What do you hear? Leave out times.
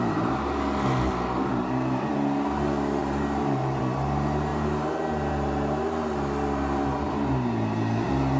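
1976 Eureka WideTrack upright vacuum cleaner running on high speed while pushed back and forth over carpet. Its motor hum wavers up and down in pitch again and again through the strokes.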